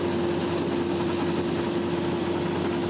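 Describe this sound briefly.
Combine harvester running steadily while its unloading auger pours threshed paddy into a trailer: a loud, unchanging machine noise with a constant droning hum through it.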